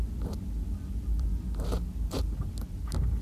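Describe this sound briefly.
Engine and road rumble heard from inside a moving vehicle's cab.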